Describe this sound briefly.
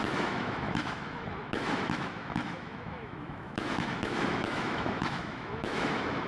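A 288-shot 'Triplex' firework cake (U31415) firing continuously.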